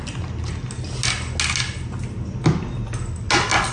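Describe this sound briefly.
Close-miked eating by hand: irregular wet smacks, chewing and sharp clicks, with metal clinks as silver rings and bracelets knock together while he eats biryani and a chicken leg.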